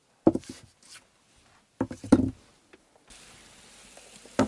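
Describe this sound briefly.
Cookware and utensils clinking and knocking in scattered separate strikes, a few with a short metallic ring.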